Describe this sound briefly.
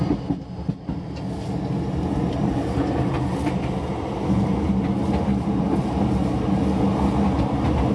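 Sotetsu 20000 series electric train running, driven by a Hitachi hybrid SiC VVVF inverter. A faint inverter whine rises in pitch as the train accelerates.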